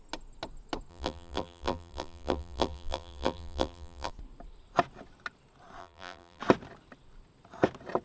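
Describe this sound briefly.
A knife chopping and carving bamboo.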